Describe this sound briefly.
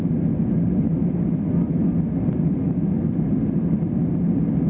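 Steady low drone of cabin noise inside a Boeing 737-200 on final approach, from its Pratt & Whitney JT8D low-bypass turbofan engines and the air rushing past the fuselage, heard from a window seat beside the wing.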